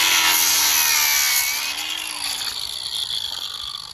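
DeWalt cordless angle grinder with a cut-off disc cutting through a steel lock: a loud, hissing metal-grinding whine with a steady motor hum under it, fading over the last two seconds as the cut finishes.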